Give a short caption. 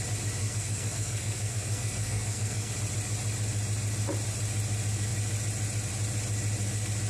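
A Chevrolet 305 V8 idling steadily, heard close up from under the open hood.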